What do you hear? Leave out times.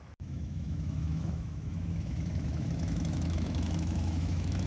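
Road vehicle engines passing close by, in several short cuts.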